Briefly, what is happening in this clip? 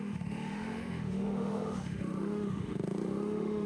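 Small motorcycle engine running and revving continuously while the rider holds a wheelie, its pitch wavering with the throttle. Voices are mixed in.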